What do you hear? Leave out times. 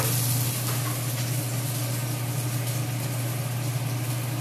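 Steady low hum of a kitchen range hood fan.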